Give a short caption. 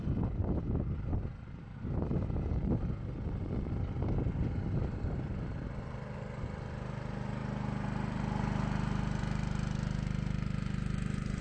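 Engine-driven water pump running steadily at constant speed, pumping water out of the flooded culvert into the canal.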